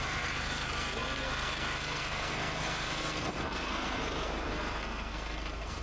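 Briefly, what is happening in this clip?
Diesel engine of a small wheel loader running steadily, heard from the operator's seat.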